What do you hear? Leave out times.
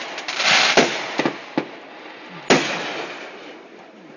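Aerial fireworks going off: a string of sharp bangs.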